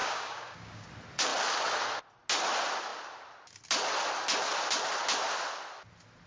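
Pistol shots fired one at a time, about five loud ones one to three seconds apart with a few fainter cracks between, each ringing on in the echo of an indoor shooting range.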